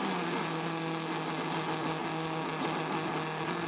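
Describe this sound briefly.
Simulated engine sound from a Traxxas On-Board Audio module's speaker in an RC Slash, idling steadily and revving up and back down a few times as the throttle is worked.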